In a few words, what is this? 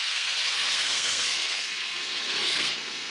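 rain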